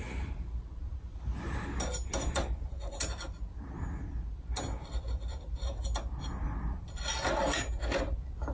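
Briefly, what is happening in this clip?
Steel drape hanger scraping and clicking against the metal top of a pipe-and-drape upright as it is fitted into the slot.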